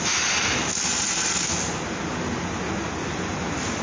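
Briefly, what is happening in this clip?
A short MIG weld.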